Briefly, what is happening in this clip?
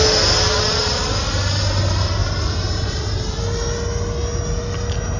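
RC model jet flying past overhead.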